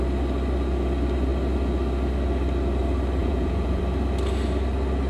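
Car engine held steady at about 2000 rpm, heard from inside the cabin. The engine is not yet fully warmed up.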